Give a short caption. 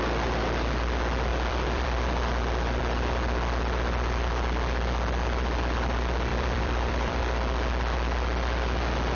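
Paramotor engine and propeller running steadily in flight, with wind rushing over the microphone.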